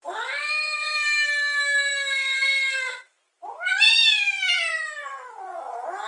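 Domestic cat giving two long, drawn-out meows, the second rising and then falling in pitch.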